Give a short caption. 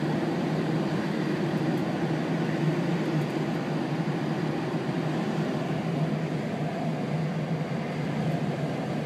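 Steady rush of air over the canopy inside a sailplane's cockpit in gliding flight, with no engine.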